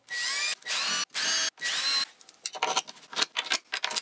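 Cordless drill driving the mounting screws of a swivel caster in four short bursts, the motor whine rising in pitch as it spins up each time. It is followed by scattered clicks and rattles of hardware being handled.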